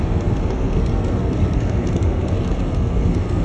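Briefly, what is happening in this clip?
Road noise inside a moving car on a wet road: a steady low rumble of the tyres with the hiss of wet pavement.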